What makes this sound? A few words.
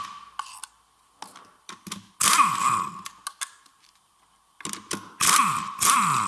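ratchet wrench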